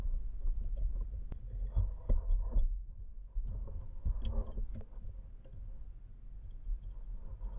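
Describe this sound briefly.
Hands handling a pressed-steel Tonka toy forklift, a C-clamp and small parts: scattered light clicks and taps of metal on metal.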